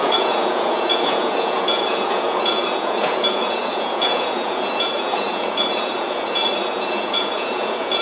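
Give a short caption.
Korail electric locomotive-hauled passenger train rolling slowly past.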